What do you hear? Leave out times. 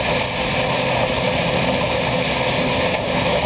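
John Deere 975 combine harvester running while it harvests corn: a steady engine and machinery drone with a constant low hum under a dense rushing noise, at an even level throughout.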